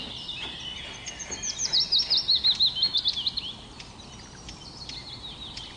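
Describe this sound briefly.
Songbird singing: scattered high chirps throughout.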